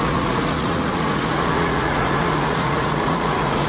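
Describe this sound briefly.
Caterpillar 944A wheel loader's diesel engine running as the machine works through a dirt pile.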